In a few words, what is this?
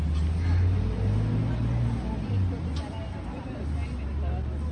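traffic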